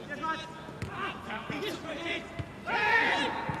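Footballers shouting to each other on the pitch with no crowd noise, the loudest a held shout about three seconds in, with a few dull thuds of the ball being kicked.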